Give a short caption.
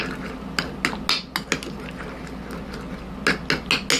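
Metal utensil clinking against a ceramic bowl while stirring a thick mayonnaise-based sauce: a few scattered clicks.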